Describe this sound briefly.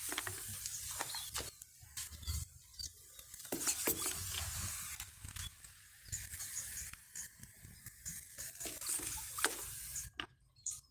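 Hand-pump water sprayer on a plastic bottle spraying water onto potting soil and rocks, a hiss that comes in three long stretches with short breaks.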